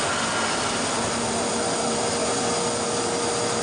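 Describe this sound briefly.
YDN-85 plastic film recycling and pelletizing line running: a loud, steady mechanical din of its motors, blowers and extruder, with a faint steady hum in it.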